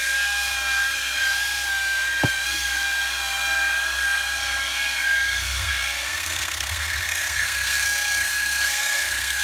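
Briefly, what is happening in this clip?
Electric disc sander running steadily with a high whine as its sanding disc grinds down a blue-tinted coat on a fiberglass boat floor.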